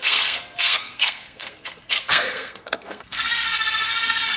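Milwaukee M12 cordless drill with a socket extension running in several short bursts, then running steadily from about three seconds in, as it drives the clutch pressure-plate spring bolts on a dirt bike engine.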